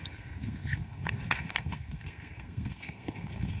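Hooves of a filly and a mare moving over grass: dull, irregular thuds, with a few sharp clicks between one and two seconds in.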